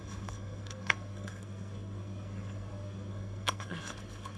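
Fingernails picking at the seal of a small cardboard cosmetics box, giving three short sharp clicks, the last and loudest near the end, over a steady low hum.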